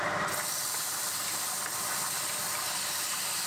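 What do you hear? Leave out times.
Wood lathe spinning a wooden goblet while a hand-held turning tool scrapes the inside of the cup, a steady hissing scrape.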